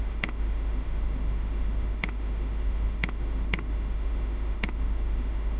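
Five sharp computer mouse clicks, irregularly spaced, over a steady low electrical hum and faint microphone hiss.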